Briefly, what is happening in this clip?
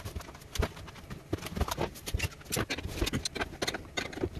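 Handling noise from work on wiring and tools: scattered clicks, clinks and knocks.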